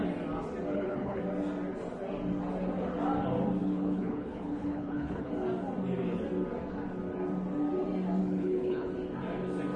The Dock Arts Centre, Carrick on Shannon, Co. Leitrim, Ireland - The Sunken Hum Broadcast 347 - Exhibition Opening - Willie's Film Playing - 13 December 2013
The sound of "The Sun Sets At A Foot's Pace" showing at the exhibition opening with people walking around and talking in the background.
13 December 2013, 20:00